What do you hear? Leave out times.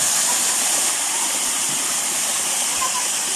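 Small waterfall pouring over rock into a pool: a steady rush of falling, splashing water.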